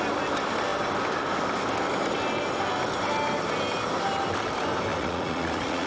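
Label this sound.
car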